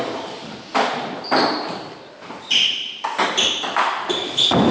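Table tennis rally: the ball clicks off the paddles and bounces on the table in quick succession, each hit with a short high ring. The hardest strike comes near the end.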